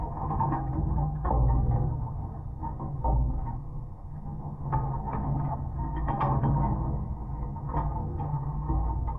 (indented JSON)
{
  "title": "Vilnius, Lithuania, flag stick",
  "date": "2020-10-17 14:05:00",
  "description": "Winter skiing tracks and lifts. Geophone on flag stick.",
  "latitude": "54.66",
  "longitude": "25.31",
  "altitude": "220",
  "timezone": "Europe/Vilnius"
}